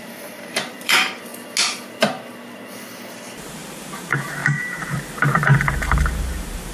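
A few sharp clicks from a socket ratchet on the motorcycle's bolts, then a cluster of metal clinks and knocks from tools and parts being handled, over a low rumble.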